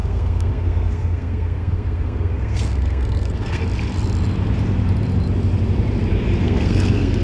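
Steady low rumble, with a faint splash on the water about three and a half seconds in.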